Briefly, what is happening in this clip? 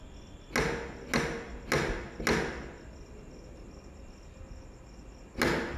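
Knocking on a door.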